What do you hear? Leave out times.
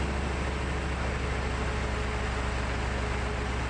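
Road noise under a moving 1999 GMC 3500 pickup with a 6.5 L turbo diesel: steady tyre and wind rush with a deep drivetrain and engine hum.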